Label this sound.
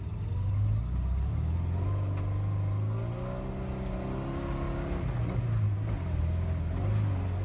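car engine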